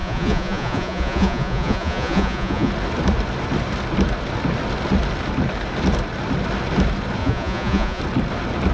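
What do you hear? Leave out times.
Heavy rain pelting a moving car's windshield and roof, heard from inside the cabin, with low rolls of thunder in a severe thunderstorm.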